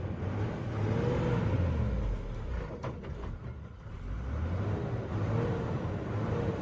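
Borewell drilling truck's engine revving up and easing back down twice, a loud, rough running sound whose pitch climbs and falls with each rev.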